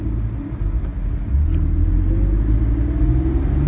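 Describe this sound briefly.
BMW E46 320Ci's 2.2-litre straight-six being started cold: a few sharp clicks of the key and ignition.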